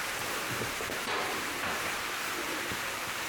Rimogne, France - Walking into the inclined shaft
This is the very big inclined tunnel leading to the center of the underground quarry. I'm quietly walking, climbing the shaft. A lot of water flows everywhere.
11 February 2018, ~12:00